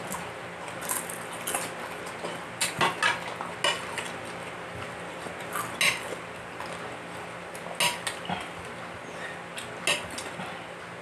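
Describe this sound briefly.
Spoon and fingers knocking against ceramic plates while eating.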